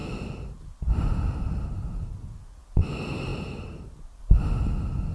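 Heavy, rasping breathing through an oxygen mask: four slow breaths, each starting with a sharp puff and fading over a second or so.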